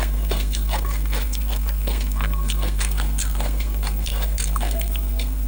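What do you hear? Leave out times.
Close-miked eating of rice and fish curry by hand: irregular wet clicks, smacks and occasional crunches of chewing, with fingers mixing rice on the plate. A steady low electrical hum runs underneath.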